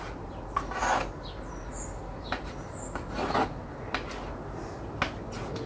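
A spatula scraping and sliding through wet acrylic paint in a tray, as the paint is gathered from the edges into the middle: a few short faint scrapes, then several light clicks as it knocks the tray's rim. Two faint high chirps come about one and a half and two and a half seconds in.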